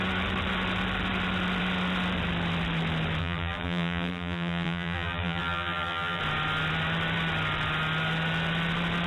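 Race vehicle's engine heard from an onboard camera at speed, one steady engine note over a loud rushing noise. The note dips briefly about three and a half seconds in and then comes back up. The sound fades out and stops shortly before the end.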